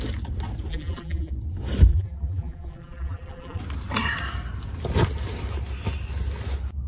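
Rustling and handling of a foil bubble-insulation window cover, bags and bedding being packed, with a few knocks and bumps, the loudest about one and a half seconds in. A low steady hum runs underneath, and the rustling stops shortly before the end.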